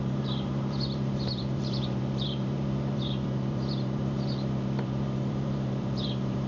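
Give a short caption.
A steady mechanical hum, like a motor running.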